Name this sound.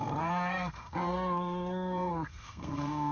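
puppy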